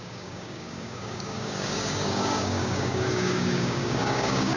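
A motor vehicle engine running, growing steadily louder over the first few seconds and then holding, with a sharp click near the end.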